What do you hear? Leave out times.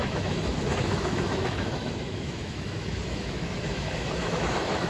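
Florida East Coast Railway freight train's cars, mostly covered hoppers, rolling past: a steady, loud rumble and clatter of steel wheels on the rails.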